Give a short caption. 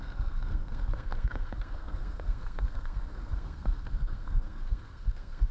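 Mountain bike ridden fast over a rough forest dirt trail, picked up by an action camera on the rider: a constant heavy rumble of wind on the microphone mixed with the bumping and rattling of the bike over the ground, with scattered sharp clicks.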